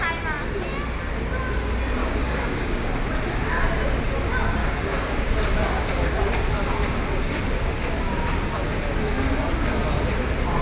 Taipei Nangang Exhibition Center Station - soundwalk
Train Ride, walking in the station, Binaural recordings, Sony PCM D50 + Soundman OKM II